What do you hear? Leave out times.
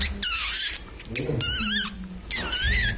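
Rose-ringed parakeet chattering at its mirror reflection: a string of short, sharp high squeaks and several warbling, wavering high calls, with lower voice-like mumbling in between.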